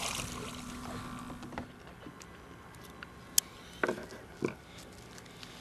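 Hooked ladyfish splashing at the surface beside a kayak, then quieter water against the hull with three sharp clicks about three and a half to four and a half seconds in.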